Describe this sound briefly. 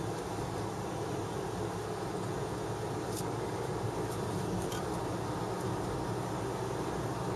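Steady road and engine noise of a moving car, heard from inside, with a few faint ticks.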